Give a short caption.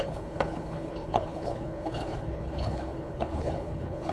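Wire balloon whisk stirring a thick chiffon-cake batter in a glass bowl.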